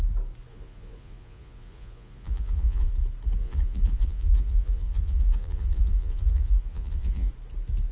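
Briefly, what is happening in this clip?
Typing on a computer keyboard: three long runs of rapid key clicks with short pauses between them, over a faint steady low hum.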